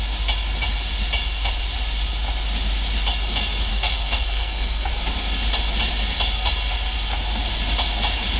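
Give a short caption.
Class 390 Pendolino electric train running past.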